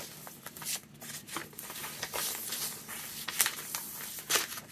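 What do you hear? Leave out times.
Stiff, aged paper pages of a thick handmade junk journal being turned and smoothed by hand: irregular paper rustling and crinkling, with a few sharper crackles along the way.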